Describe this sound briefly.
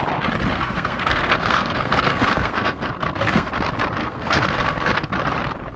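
Wind buffeting the microphone.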